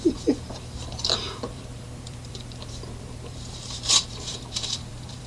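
A few short voice sounds right at the start, then soft rustles and crinkles of paper as a small folded note is handled and opened, the clearest about four seconds in.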